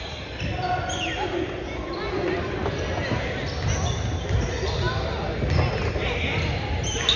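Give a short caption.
Basketballs bouncing on a hardwood gym floor amid many voices talking, in a large echoing sports hall.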